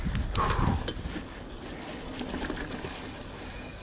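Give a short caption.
Wind rumbling on the microphone while riding, with scattered clicks and knocks from a mountain bike rolling over a dirt trail.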